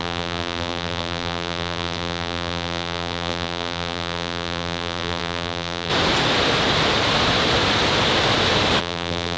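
Steady rushing of running water, an even hiss with no rhythm, with a couple of faint clicks about two and six seconds in.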